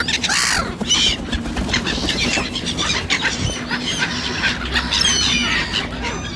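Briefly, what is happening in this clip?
A flock of black-headed gulls calling over and over.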